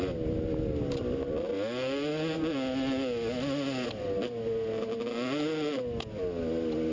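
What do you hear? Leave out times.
Off-road motorcycle engine revving up and down over and over as the throttle opens and closes along the trail.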